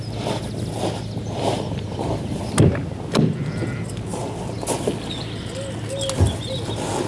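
A car door being unlatched and swung open, in quiet outdoor ambience with faint birdsong. Two sharp clicks come a little over half a second apart just before the middle, and a short pitched sound with a thump follows later.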